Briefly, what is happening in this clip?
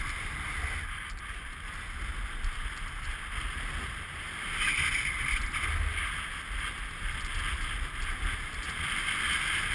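A snowboard sliding fast over a bumpy, cut-up piste: the board scraping and hissing across the snow, with wind buffeting the camera's microphone.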